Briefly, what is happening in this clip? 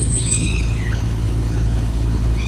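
Birds calling outdoors.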